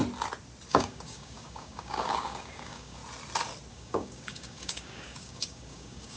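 Masking tape being peeled off a painted canvas: faint, scattered crackles and ticks, with a short rustle about two seconds in.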